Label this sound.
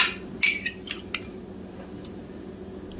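spoon and bowl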